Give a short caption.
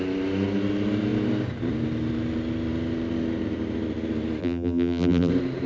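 MV Agusta Dragster 800 RR's three-cylinder engine through a Fresco Trio Corse exhaust with dB-killer, heard from the rider's seat.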